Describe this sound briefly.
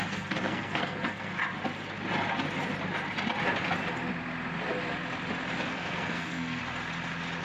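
JCB 3DX backhoe loader's diesel engine running under load.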